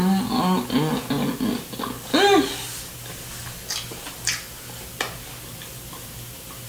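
A woman humming with her mouth closed while eating: several wavering hums in the first two seconds, then one louder hum that rises and falls a little later. A few faint mouth clicks from chewing follow.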